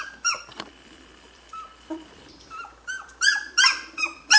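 Two-week-old Chinook puppies squeaking and whining: short high cries that drop in pitch, a couple at the start, then a quick run of them from about three seconds in.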